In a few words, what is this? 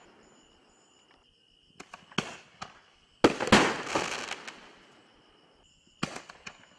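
firework shell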